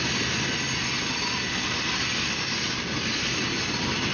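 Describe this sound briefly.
Freight train cars rolling past on a curve: a steady rumble of steel wheels on rail with thin, high wheel squeal.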